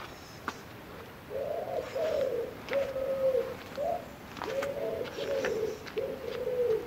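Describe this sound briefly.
A pigeon cooing.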